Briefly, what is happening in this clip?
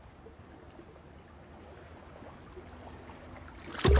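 Water sloshing and trickling.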